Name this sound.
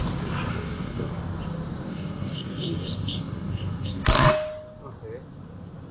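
air rifle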